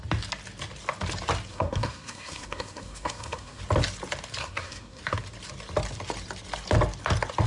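Wooden spoon stirring a thick, wet curry-paste and coconut-milk batter in a plastic bowl, with irregular knocks and scrapes of the spoon against the bowl. The knocks come thickest and loudest near the end.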